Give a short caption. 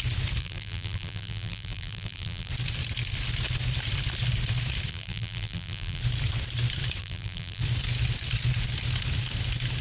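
Wood log fire in a fireplace crackling continuously, a dense run of small irregular pops and snaps over a steady low rumble.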